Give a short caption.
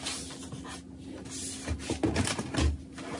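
Objects being handled and set down on a desk: light rustling with several short knocks.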